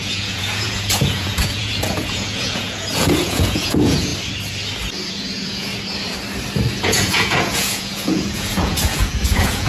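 Scattered knocks and clatter from a plastic stool and a metal charcoal stove being handled, the loudest a sharp knock about three and a half seconds in, with a burst of clattering later on, over a steady low hum.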